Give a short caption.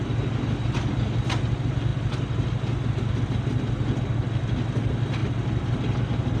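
Class 73 electro-diesel's English Electric diesel engine running steadily with a deep constant note, heard close alongside the cab, over a continuous rush of the moving train and a few sharp clicks from the wheels on the track.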